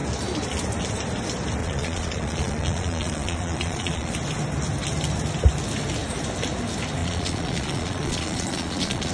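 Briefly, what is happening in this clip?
Rain falling steadily.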